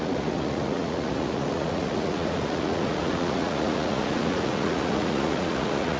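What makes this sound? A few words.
stream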